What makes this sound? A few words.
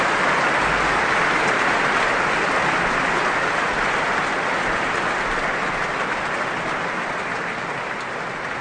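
audience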